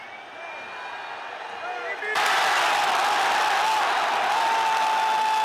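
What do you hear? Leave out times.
Football stadium crowd chanting and singing.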